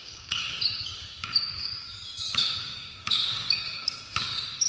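Basketball sneakers squeaking on a hardwood court as players cut and shuffle, with a basketball bouncing. There are sharp squeaks and knocks every half second to a second.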